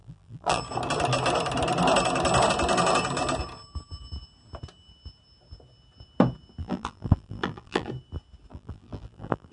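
Twin gong bells of an early-1900s wooden magneto wall telephone ringing rapidly for about three seconds, then a high ring lingering as they die away. Scattered clicks and knocks follow.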